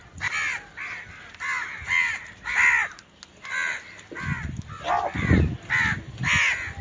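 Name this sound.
crow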